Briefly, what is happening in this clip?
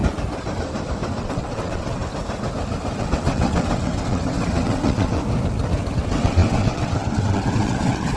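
Eicher 241 tractor's single-cylinder diesel engine running steadily under load, driving a front-mounted reaper that is cutting standing wheat.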